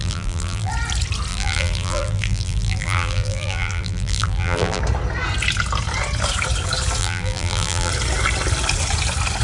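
Tap water running into a metal pot and splashing onto a concrete sink while rice is rinsed, the cloudy rinse water poured off through the hand. The splashing gets fuller about halfway through.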